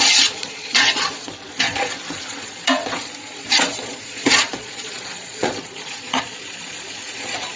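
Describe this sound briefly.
A spoon scraping and stirring through onion-tomato masala frying in a pot, in irregular strokes over a steady sizzle of hot oil.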